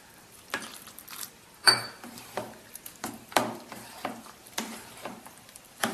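A spatula stirring and mashing curd rice in a stainless steel bowl: a series of soft scraping, squelching strokes with light knocks against the steel. About two seconds in, one sharper clink makes the bowl ring briefly.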